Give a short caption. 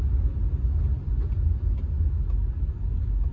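Car driving along: a steady low rumble of road and engine noise.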